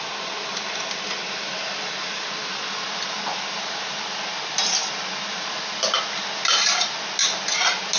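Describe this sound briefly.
A metal spoon scraping and clinking against a stainless-steel tray and an aluminium pot as cooked biryani is turned out and mixed.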